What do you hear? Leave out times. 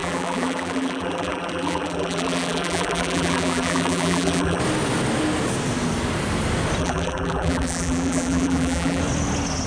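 Steady rumble of traffic and engines at a level crossing.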